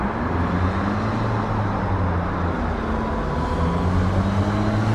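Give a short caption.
City street traffic: a steady wash of cars passing and idling.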